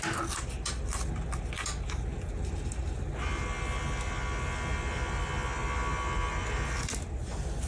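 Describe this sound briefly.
Small scissors snipping through a paper sticker sheet in several separate cuts, with clicks and rustles of the paper being handled.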